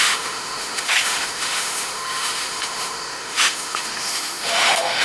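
A handful of short scrapes and rustles of handling, the loudest about a second in, over a faint steady background.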